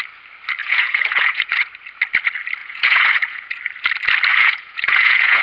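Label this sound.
river water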